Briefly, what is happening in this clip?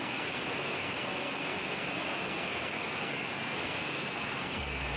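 Steady rush of water from an underground stream and waterfall inside a cave.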